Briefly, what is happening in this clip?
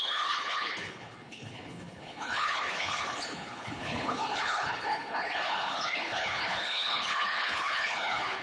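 Volleyball rally in an echoing gym: players' voices calling out and shouting, with sharp smacks of the ball being struck.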